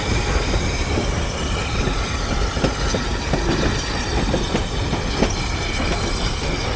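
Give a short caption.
Steam tank locomotive hauling a train of carriages past on the rails.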